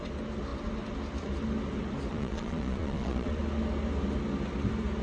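Steady low mechanical hum, like a fan or air-conditioning unit running, with a few faint clicks from wires being handled at the battery.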